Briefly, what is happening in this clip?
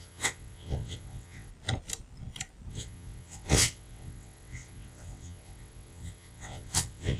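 Light metallic clicks and scrapes of a shallow hook pick working the pin stacks of a brass LZ euro-profile lock cylinder held under a tension wrench, the lock being picked open.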